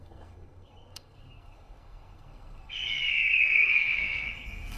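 A loud, high, whistle-like animal call starts abruptly about three seconds in and holds for about two seconds, sliding slightly down in pitch. Before it come a faint chirp and a single sharp click.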